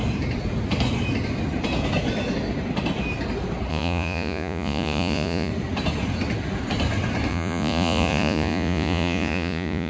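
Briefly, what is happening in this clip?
Double-stack intermodal freight train's well cars rolling past, a steady rumble of wheels on rail with regular clacking as the wheels cross rail joints.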